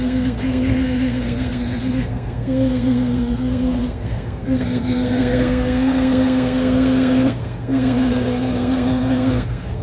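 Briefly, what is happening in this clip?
A person humming in long, nearly level low notes broken by short pauses, over a steady low electrical hum.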